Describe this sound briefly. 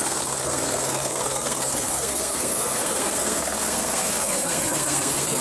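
A firefighting helicopter's rotor and turbine run loud and steady as it climbs away from the river with a full water bucket slung beneath and passes low overhead.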